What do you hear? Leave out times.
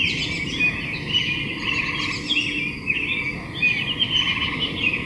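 A chorus of water frogs croaking.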